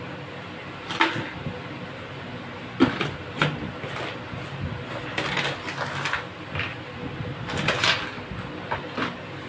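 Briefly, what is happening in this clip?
Hard plastic parts of an RO water purifier being handled and fitted together.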